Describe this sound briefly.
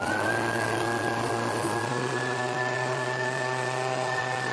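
ECHO petrol leaf blower with a gutter-cleaning extension tube, its two-stroke engine running at high throttle with a fan whine on top while it blows debris out of the roof gutter.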